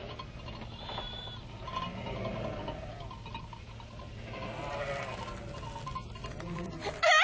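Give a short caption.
Sheep and goats bleating faintly, many short calls one after another.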